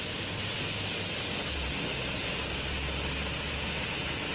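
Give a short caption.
A steady, even hiss with a faint low hum underneath.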